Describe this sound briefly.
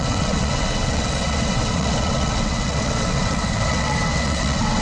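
MH-60S Seahawk helicopter running, heard from inside its cabin: a steady, loud drone of turbines and rotor with a constant high-pitched whine over it.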